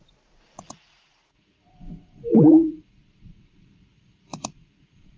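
Computer mouse clicking in quick pairs, about half a second in and twice near the end. Around the middle comes a brief, louder sound that slides down in pitch.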